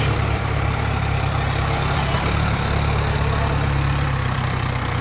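Mahindra tractor's diesel engine idling steadily with an even low hum, after a short hiss right at the start.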